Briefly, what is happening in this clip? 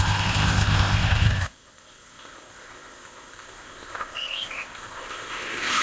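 Small motorcycle engine running on a dirt track, heard in several cut clips.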